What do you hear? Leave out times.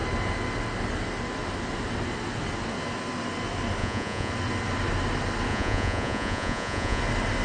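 Aoimori Railway 701-series electric train standing with its auxiliary equipment and air-conditioning running: a steady hum and rumble with a faint steady high whine.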